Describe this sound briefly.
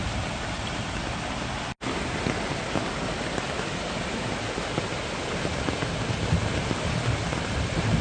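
Heavy rain shower falling on a small stream, mixed with the stream rushing over rocks: a steady, loud hiss of water.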